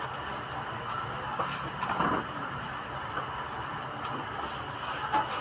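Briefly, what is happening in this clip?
Steady background din of a busy grocery store, with a few faint clicks and knocks and no clear voices.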